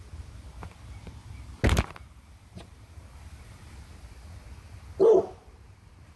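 Dog barking twice, short single barks about one and a half seconds in and again about three and a half seconds later.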